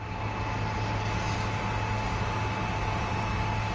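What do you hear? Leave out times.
Meitetsu electric trains, a 2000 series μSKY unit in front, running slowly through a station: a steady low rumble with a constant thin electric whine.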